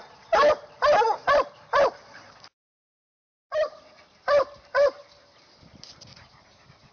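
Young black and tan coonhound barking at a caged raccoon: a run of sharp barks about every half second, a brief dropout of about a second, then three more barks before it goes quieter.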